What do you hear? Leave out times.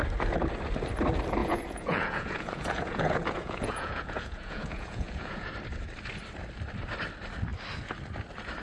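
Mountain bike descending a rough, rock-strewn trail: tyres crunching over loose stone and the bike rattling with a constant stream of knocks, over a low rumble of wind on the microphone.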